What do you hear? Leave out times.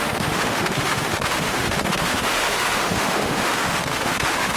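Loud, steady wind buffeting the microphone of a moving vehicle, mixed with the engine buzz of a 1970 Yamaha 350 two-stroke twin motorcycle cruising alongside.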